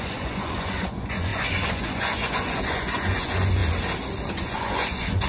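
Garden hose spraying water in a steady hiss while a puppy's muddy paws are washed, with a few soft low thumps.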